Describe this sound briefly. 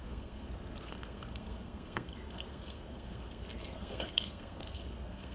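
Table-top handling sounds.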